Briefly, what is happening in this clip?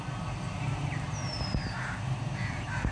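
Crows cawing several times in short harsh calls.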